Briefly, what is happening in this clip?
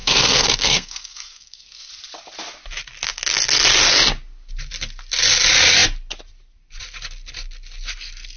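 Hook-and-loop (Velcro) strips and round patches being peeled off one after another.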